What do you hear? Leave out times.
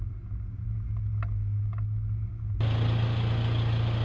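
Engine of a homemade airplane-bodied car idling with a steady low hum, heard inside its stripped metal cab.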